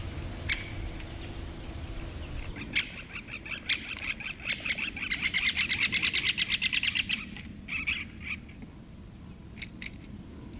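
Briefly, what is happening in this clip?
Treecreeper and woodpecker sounds.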